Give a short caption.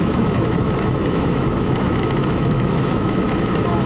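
Passenger ferry's engines running at cruising speed: a steady low drone with a faint thin whine above it, under the rush of wind and water past the boat.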